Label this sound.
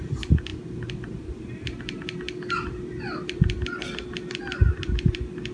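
button clicks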